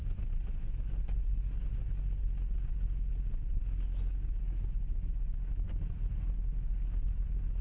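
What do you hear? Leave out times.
Cabin noise of a Land Rover Freelander 1 TD4 crawling along a rough, rutted dirt lane: the diesel engine running low and steady under a deep rumble, with a few faint knocks from the body and suspension over the bumps.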